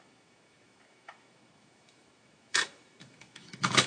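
Small hard-plastic clicks and taps as a tiny plastic hook part is handled and pressed into a hole in a plastic model kit's hull. A few faint ticks come first, then a sharp click nearly three seconds in, a run of small clicks, and the loudest cluster of clicks near the end.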